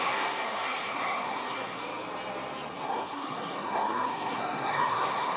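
Several 125cc two-stroke racing kart engines running at high revs on track, a high buzzing pack of engine notes. From about two and a half seconds in, a nearer kart's note swells and wavers louder.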